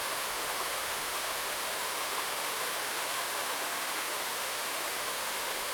五峰旗瀑布, Jiaoxi Township, Yilan County - Waterfalls and Stream
Waterfalls and rivers
Zoom H2n MS+ XY
Jiaoxi Township, Yilan County, Taiwan, 7 December 2016, 10:54